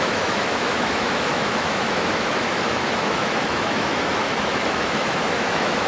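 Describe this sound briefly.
Waterfall and its stream cascading over rocks: a steady rush of falling water.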